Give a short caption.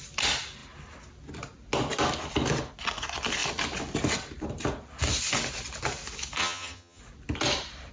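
Paper banknotes rustling and crinkling in short bursts as they are handled and sorted by hand.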